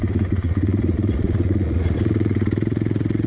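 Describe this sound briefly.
Honda TRX450 quad's single-cylinder four-stroke engine running on the throttle while riding a rocky dirt trail, the note shifting as the rider works the throttle.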